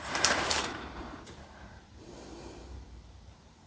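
A short breathy rush of air in the first second, like a sharp exhale or snort through the nose, then only faint room noise with a low hum.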